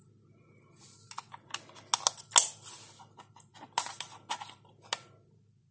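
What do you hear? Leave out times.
Handling noise from a plastic wireless mouse being turned over and fiddled with: irregular plastic clicks and taps with light rubbing.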